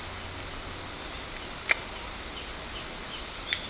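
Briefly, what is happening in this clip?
Steady, high-pitched drone of insects, with short bird chirps here and there and a few sharp clicks scattered through.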